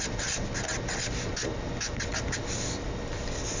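Felt-tip marker writing on graph paper: a quick run of short strokes, then two longer strokes near the end.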